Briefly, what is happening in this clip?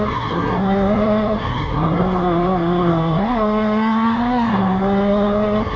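Side-by-side racing engines heard from inside the cab at full race pace.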